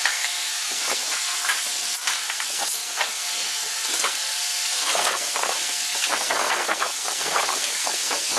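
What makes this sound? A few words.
impact driver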